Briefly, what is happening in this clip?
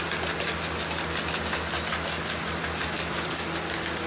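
Table salt sprinkled from a shaker onto vinegar-wet steel sunflower sculptures, the grains pattering as light, irregular ticks; this is the salt stage of a vinegar, salt and hydrogen peroxide rusting treatment.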